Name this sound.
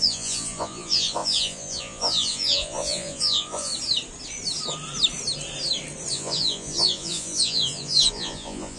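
chicken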